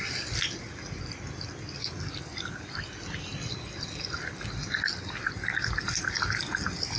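Wooden spatula stirring a thick, simmering mutton curry in a pot, giving faint wet clicks and pops, mostly in the second half.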